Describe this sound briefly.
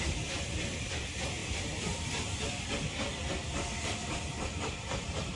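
Bulleid Battle of Britain class steam locomotive working a passenger train.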